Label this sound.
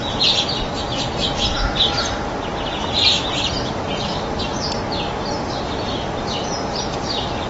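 birds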